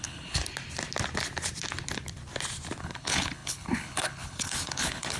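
Paper envelope and thin plastic bag being torn open and crinkled by hand: a quick, irregular run of crackles with one sharp, loud crack about three seconds in.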